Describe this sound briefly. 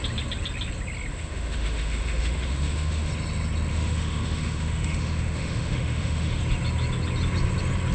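Diesel engine of a Caterpillar 120H motor grader running steadily while it grades a dirt road.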